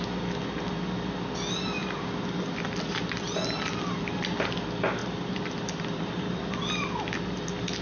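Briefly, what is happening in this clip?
Kitten eating wet food from a bowl.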